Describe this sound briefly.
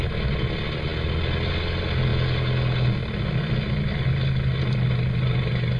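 The water-cooled Curtiss OX-5 V8 aero engine of a delta-wing aircraft, run on the ground for a test.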